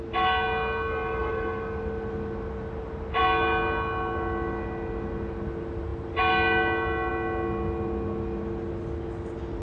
Soundscapes > Urban
Church bells ringing in the middle of a city
bells, church, city, field-recording